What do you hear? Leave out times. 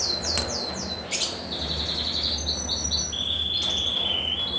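Canaries chirping and trilling: quick runs of repeated high sweeping notes mixed with held whistled tones, going on throughout.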